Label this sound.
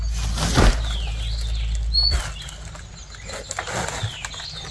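birds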